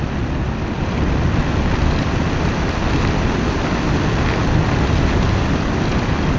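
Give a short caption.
Electric motor and propeller of a Multiplex FunCub RC model plane heard from a camera on its fuselage: a steady low drone with wind noise over the microphone.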